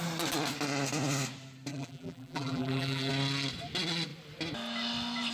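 Rally car engine at high revs passing close by at racing speed. Its note drops in pitch just after the start, cuts in and out through gear changes with a few sharp pops, then fades away. A second engine's steady note comes in near the end.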